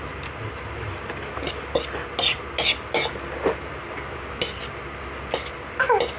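Family eating: scattered sharp clinks of forks on plates, with mouth clicks and slurps of noodles and chewing. There is a brief falling squeak near the end.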